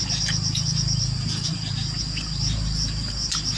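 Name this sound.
insects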